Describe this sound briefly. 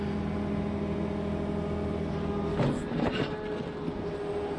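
Takeuchi excavator's diesel engine running steadily under hydraulic work, its bucket knocking and scraping against a concrete catch basin box as it pushes the box over.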